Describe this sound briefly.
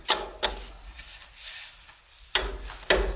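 A hand tool chopping into a block of soft stone to carve out a stove.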